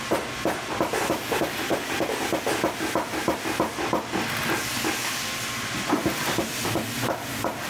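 Quick, regular tapping, about three to four taps a second, giving way about halfway through to a couple of seconds of steady hiss before the tapping resumes.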